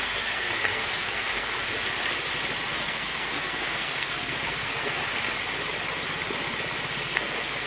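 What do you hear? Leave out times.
Steady splashing and churning of water in a shallow tank packed with hybrid magur catfish, the fish thrashing at the surface as feed is scattered, with water pouring in from inlet pipes.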